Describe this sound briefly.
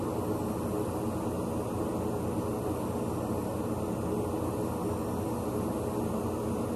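Spray booth exhaust fan running steadily.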